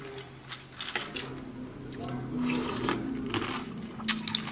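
Metal spoon clinking and scraping in a glass bowl of crushed ice, blueberries and coconut as it is scooped and eaten, with a sharp clink about four and a half seconds in.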